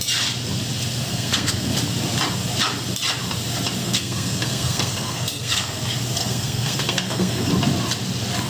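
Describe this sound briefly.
Ground pork with carrots and celery sizzling in a steel wok while a metal spatula stirs and scrapes it. The steady sizzle is broken by irregular scraping strokes of the spatula against the pan.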